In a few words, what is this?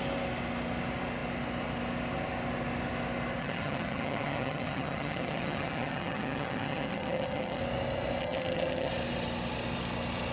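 arc welder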